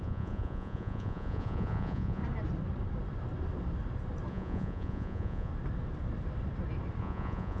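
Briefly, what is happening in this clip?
Steady running rumble of a commuter electric train heard from inside the carriage, wheels rolling on the rails. Faint passenger voices sit underneath.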